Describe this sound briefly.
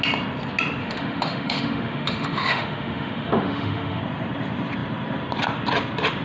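Small bowls and spoons clicking and tapping against a stand mixer's bowl as sugar, flour and other dry ingredients are tipped in.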